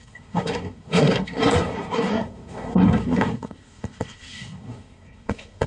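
Plastic toilet cassette being pulled out of its compartment: scraping and sliding against the housing, with a knock about three seconds in, then a few light clicks near the end.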